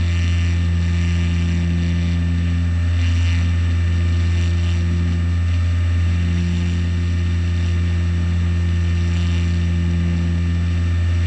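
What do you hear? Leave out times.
RocHobby Waco RC biplane's electric motor and propeller running in flight, heard close up from the top wing: a loud, steady low drone with a thin, steady high whine over it.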